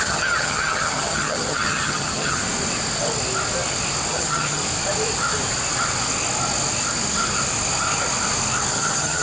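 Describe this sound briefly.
Evening chorus of frogs and insects: a steady high-pitched insect drone under frogs calling in fast repeated pulses.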